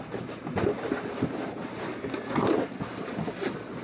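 Long cardboard guitar box being handled: scattered rubs, scrapes and light knocks of cardboard, the loudest a short scrape about two and a half seconds in.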